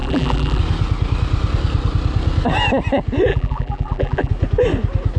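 A 200 cc single-cylinder motorcycle engine running at low revs with a steady, rapid putter of about ten beats a second. Short voice-like calls break in over it a few times.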